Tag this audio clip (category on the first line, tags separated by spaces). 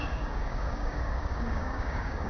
Soundscapes > Nature
phenological-recording nature meadow natural-soundscape raspberry-pi field-recording alice-holt-forest soundscape